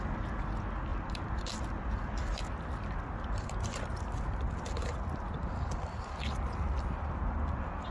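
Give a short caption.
Fillet knife working through a striped bass on a plastic cutting board: scattered small clicks and scrapes over a steady low background rumble.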